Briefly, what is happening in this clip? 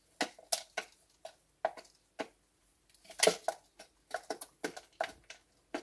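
Pigeons pecking seed from a plastic feeder dish.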